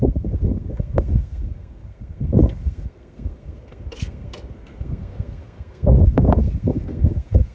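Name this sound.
wind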